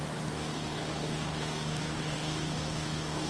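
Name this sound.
truck engine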